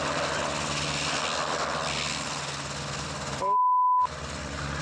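A small helicopter's engine and rotor running steadily at a low hover, with a rushing noise over a steady low hum. About three and a half seconds in, the sound cuts out for about half a second under a steady censor beep.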